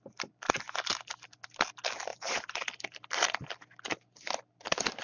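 A baseball card pack's wrapper being torn open and crinkled by hand: a dense run of crackling that starts about a second in.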